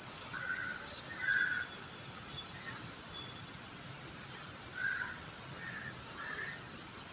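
A cricket chirping faintly in a steady, even trill of high-pitched pulses, about seven a second.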